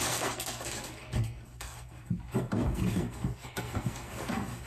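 Soft handling noises: a few light knocks and rustles as toilet paper rolls and their organizer are handled and pushed into place, with the sharpest knock a little before halfway through, over a faint steady low hum.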